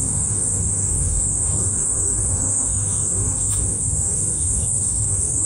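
Insects in the field droning steadily at a high pitch over a faint low rumble, with one brief click a little past the middle.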